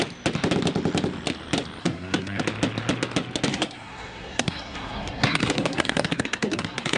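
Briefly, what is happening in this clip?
Blank-firing rifles and automatic weapons in a staged firefight: rapid, overlapping shots and bursts with hardly a gap between them.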